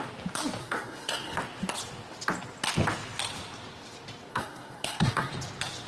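Table tennis ball clicking off the rackets and the table in play: a string of sharp, short ticks a fraction of a second apart, with a brief lull about halfway through.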